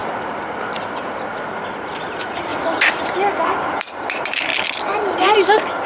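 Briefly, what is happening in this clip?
Steady outdoor background hiss.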